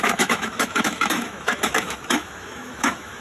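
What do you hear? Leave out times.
Langur burja dice rattling inside a green plastic shaker cup held over a plate.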